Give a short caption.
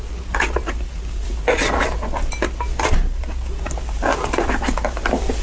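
Metal chopsticks clinking and scraping against a jar and a plate in irregular clicks and knocks, as sticky, oily food is worked out of the jar onto the plate.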